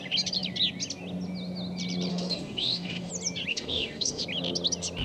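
Many small birds chirping and twittering at once, a dense overlapping chorus, over a steady low hum. A heavier low sound comes in near the end.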